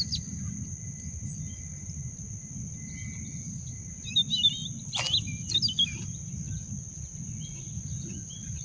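Outdoor ambience of birds and insects: a steady high insect drone over a low rumble, with a quick run of falling bird chirps at the start and more chirping around the middle. Two sharp clicks come about five and five and a half seconds in.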